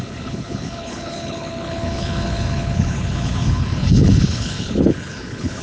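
Electric motor and propeller of a UMX Timber RC plane in flight, a steady thin whine that drops in pitch about four seconds in and then picks up on a higher note. Wind gusts buffet the microphone twice near the end.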